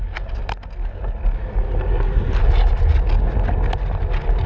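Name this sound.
bicycle ride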